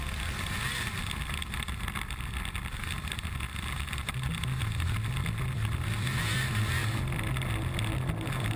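Arctic Cat 900 snowmobile engine running under way. It settles into a steady note about halfway through.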